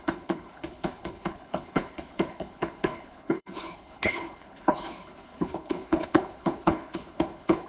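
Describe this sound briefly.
Kitchen knife chopping fresh parsley on a wooden cutting board.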